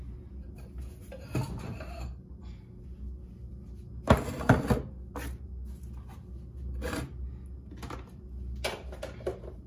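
Kitchen cupboard and dishes being handled: a ceramic bowl is taken out and set down on a wooden counter, giving scattered knocks and clatters, the loudest pair about four seconds in.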